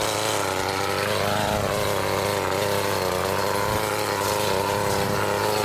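Echo CS-280TES top-handle chainsaw's small two-stroke engine idling steadily, rising a little in pitch for a moment about one and a half seconds in.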